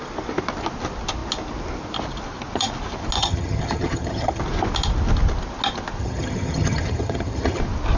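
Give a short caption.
Hands working a rubber inner tube and tyre onto a small mobility-scooter front wheel rim.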